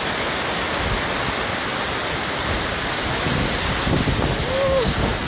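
Waterfall pouring into a pool close by, a steady rush of falling water. From about three and a half seconds in, low bumps of buffeting on the phone's microphone.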